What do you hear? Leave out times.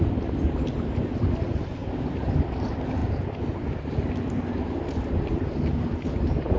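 Wind rumbling on the microphone, rising and falling in gusts, with a faint low hum underneath.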